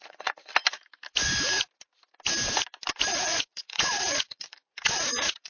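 Power screwdriver running in five short bursts about a second apart, after a few light clicks, as it backs out the screws holding an aluminium heatsink to a circuit board.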